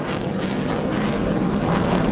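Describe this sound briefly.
F-16 fighter jet's single jet engine as the aircraft flies a low display pass.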